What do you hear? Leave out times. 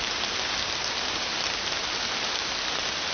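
Steady rain falling on forest foliage: an even hiss with many separate drops ticking on the leaves.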